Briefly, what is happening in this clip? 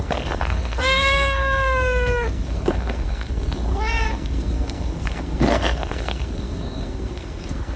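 Cats meowing: one long meow.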